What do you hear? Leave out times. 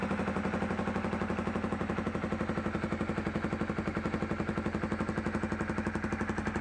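Honda CBR300R single-cylinder four-stroke engine, swapped into a CRF250 Rally, idling steadily through a GPR aftermarket silencer on a test run.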